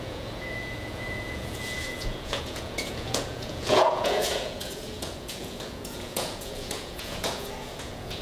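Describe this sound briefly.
Footsteps and scattered knocks and bumps of a person moving about a room.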